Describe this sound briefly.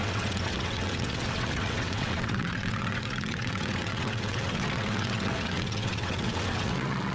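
A tractor-driven wood chipper running steadily: a loud, even engine drone under a broad mechanical rush.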